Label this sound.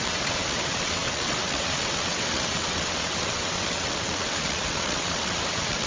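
river rapids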